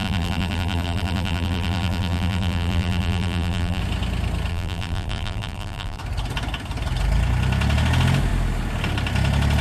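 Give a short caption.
Compact tractor engine running steadily with a knocking clatter while the front loader raises its bucket.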